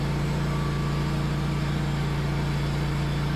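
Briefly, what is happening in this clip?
Wood-Mizer LT15 band sawmill running steadily.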